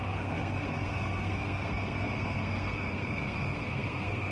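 E235 series electric train heard from inside its motor car, moving slowly as it pulls into a station: a steady high whine from the SiC-VVVF inverter and motors over wheel-on-rail rumble and a low hum, with a fainter tone sliding slowly down in pitch as the train slows.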